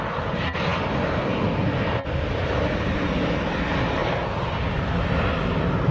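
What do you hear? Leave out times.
Jet engines of a Boeing 717 at takeoff power as it climbs away after takeoff.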